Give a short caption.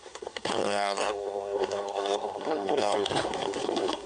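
The small DC electric motor of a disassembled Commodore fuel pump running while held together by hand, a buzzing drone with a rattle.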